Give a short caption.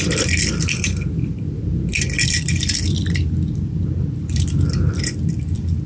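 Handling noise from small toy cars turned and held in the fingers.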